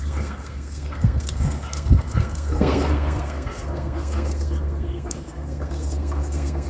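Handling noise from hands working on the excavator starter motor's wiring: two dull knocks about one and two seconds in, then a short rasp, over a steady low hum.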